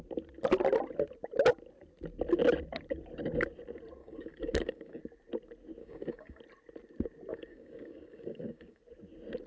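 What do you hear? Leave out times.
Underwater sound picked up by a diver's camera: muffled gurgling of water and air bubbles over a steady low hum, with irregular knocks and clicks.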